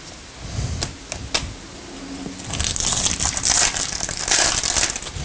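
Foil wrapper of a 2018 Topps Chrome baseball card pack being torn open and crinkled, in quiet crackling bursts from about three seconds in. Softer handling of cards comes before it.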